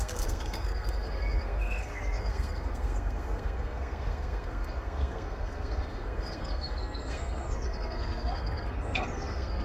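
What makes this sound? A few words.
songbird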